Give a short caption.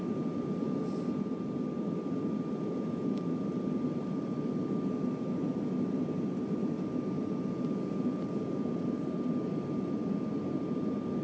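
Steady in-flight cabin noise of a Bombardier CRJ1000 jet: a dense rush of airflow and engine noise from its rear-mounted General Electric CF34 turbofans.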